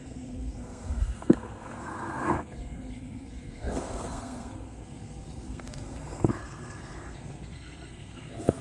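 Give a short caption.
A sleeping baby elephant breathing.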